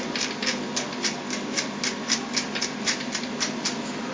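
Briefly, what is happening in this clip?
Pepper mill being twisted over a pot.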